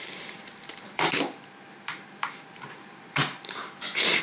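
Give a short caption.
Plastic Rubik's cube clicking and clattering as small hands twist it and knock it about on the table and timer: a few sharp, irregularly spaced clicks and knocks.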